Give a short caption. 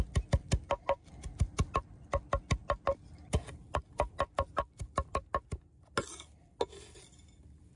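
Cleaver chopping a pile of fresh wild greens on a wooden board, each stroke a sharp knock on the wood.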